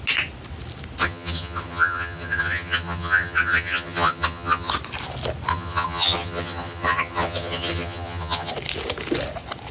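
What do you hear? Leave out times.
Glossy slime being mixed and squeezed by hand, giving wet squelches and irregular sticky clicks and crackles.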